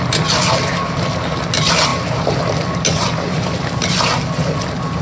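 Metal ladle stirring a simmering chicken and winter melon stew in a steel wok, with about five short scrapes against the pan roughly a second apart over a steady low hum.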